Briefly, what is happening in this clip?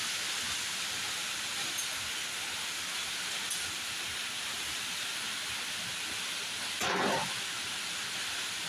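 Yarn cone-winding machine running with a steady hiss.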